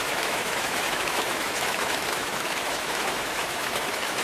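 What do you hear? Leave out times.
Steady rain falling, a dense, even patter of countless drops with no let-up.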